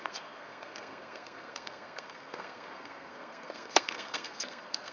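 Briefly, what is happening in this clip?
Tennis ball hit by rackets and bouncing on a hard court.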